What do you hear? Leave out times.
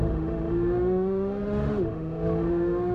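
2022 Porsche 911 GT3's naturally aspirated 4.0-litre flat-six, heard onboard at full throttle. Its pitch climbs.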